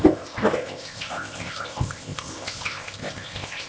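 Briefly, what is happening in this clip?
Bath water sloshing and splashing as children shift about in the tub, with a dense crackling and popping from crackle bath crystals fizzing in the water.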